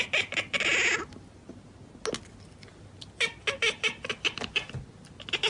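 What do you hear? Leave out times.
A cat chattering.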